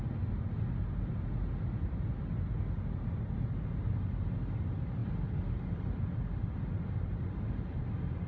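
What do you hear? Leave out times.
Steady low road rumble inside a vehicle driving at highway speed, from tyres and engine, at an even level throughout.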